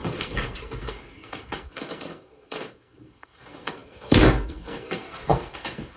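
Metal-framed frosted-glass shower door being handled and swung, with rattling, then a sharp loud bang a little past halfway through and a smaller knock after it.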